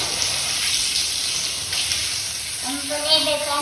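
Fish pieces frying in hot ghee in a frying pan, sizzling steadily with the ghee spattering. A soft voice comes in near the end.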